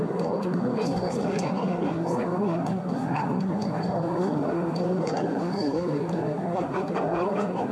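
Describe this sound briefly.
Indistinct talk from several people, with no clear words.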